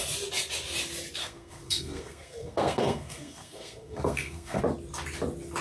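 Eating at a table by hand: fingers working rice on metal plates with small clicks and scrapes, and two sharp knocks close together about two and a half seconds in as a small bowl is set down on the wooden table.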